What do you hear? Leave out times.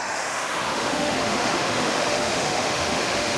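Jet airliner engines at takeoff power, a broad rushing roar with a slow sweeping whoosh as the aircraft climbs away from a runway throwing up rain spray.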